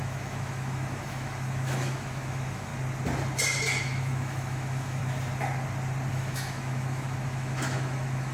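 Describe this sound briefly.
A steady low hum runs throughout, with about ten scattered clinks and knocks of pots, dishes and utensils being handled during kitchen work.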